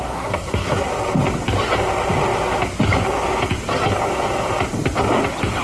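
Rotary telephone dial clicking and whirring back as a number is dialled, a continuous mechanical ticking.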